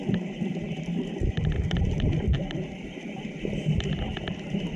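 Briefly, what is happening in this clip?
Underwater sound through a camera housing during a scuba dive.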